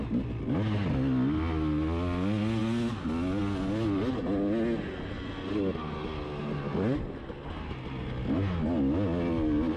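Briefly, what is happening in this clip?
Husqvarna motocross bike's engine being ridden hard. Its pitch rises and drops again and again as the throttle is opened and closed and the gears change through the track's turns.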